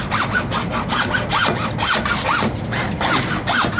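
A hand hacksaw cutting through PVC pipe in steady back-and-forth strokes, about two to three a second. Each stroke gives a rasping scrape with a short squeak from the blade.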